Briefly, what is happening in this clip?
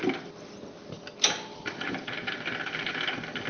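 Battery-powered walkie stacker's electric motor whining steadily as it moves and raises a heavy arbor press.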